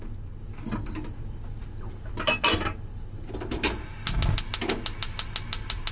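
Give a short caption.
Tea-making handling sounds: scattered clinks and knocks of a white enamel teapot, its lid and a glass cup.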